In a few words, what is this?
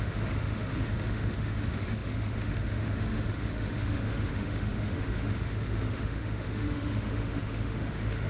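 tractor engine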